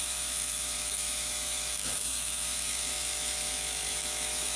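Electric dog-grooming clipper running with a steady buzz as its blade trims a puppy's fur.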